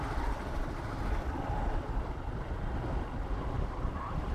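Wind buffeting the microphone over the steady running of a Royal Enfield Himalayan 411's single-cylinder engine while riding at speed.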